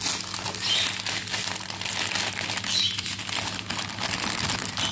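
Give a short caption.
Plastic packaging of a diamond painting kit crinkling and rustling as it is handled, a steady run of irregular crackles.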